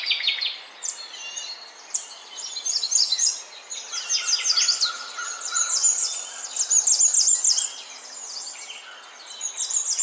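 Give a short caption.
Small birds chirping and trilling in short, rapid, high-pitched phrases that come again and again with brief pauses between, over a faint outdoor hiss.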